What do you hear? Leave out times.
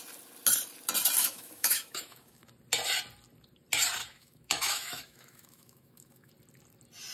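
A perforated steel ladle clanking and scraping against a stainless steel pan while stirring a thick cooking mixture.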